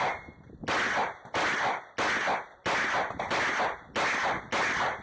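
Glock 34 9mm pistol fired in a steady string, about nine shots roughly two-thirds of a second apart, each with a long trailing tail.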